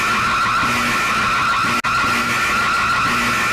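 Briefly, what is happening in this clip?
Emergency alert system (EAS) alarm sounding continuously and loudly.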